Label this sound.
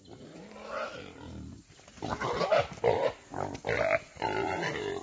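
hog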